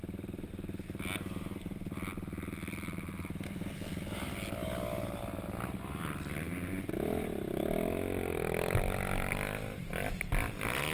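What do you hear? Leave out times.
Dirt bike engine running steadily.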